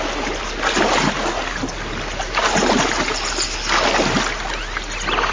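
Water splashing and sloshing as a hippopotamus wades through shallow river water, coming in several louder surges.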